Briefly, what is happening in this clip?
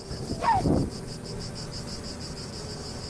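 Cicadas droning in a steady, evenly pulsing high buzz.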